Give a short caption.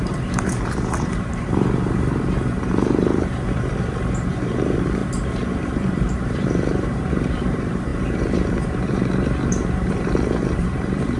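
Domestic tabby cat purring steadily while being scratched under the chin.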